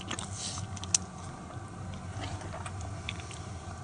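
Adult cheetah grooming a person's hand and head at close range: wet licking and tongue rasping with scattered short clicks, one sharp one about a second in, over a steady low rumble.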